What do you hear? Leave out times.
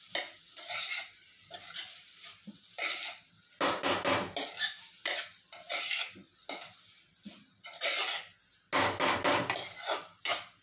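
Steel ladle stirring and scraping vegetables in an open aluminium pressure cooker, in irregular bursts of quick strokes against the pan, over a faint sizzle of the food frying.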